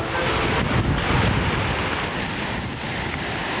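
Hurricane wind: a rushing storm noise with a deep rumble, swelling about a second in and easing off toward the end.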